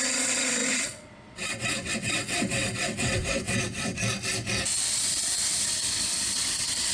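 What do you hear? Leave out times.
A small metal lathe spinning a wooden workpiece with sandpaper pressed against it: a steady sanding hiss alternating with stretches of rapid rhythmic rubbing, over the lathe's hum.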